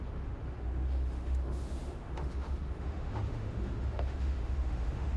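A kitchen knife knocks lightly on a plastic cutting board a few times, about midway, while raw barracuda fillet is cut. A steady low rumble runs underneath.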